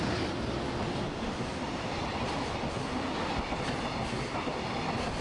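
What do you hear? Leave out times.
A container freight train passing, hauled by an EH200 electric locomotive: the steady noise of the Koki container flatcars' wheels running on the rails as the wagons roll by.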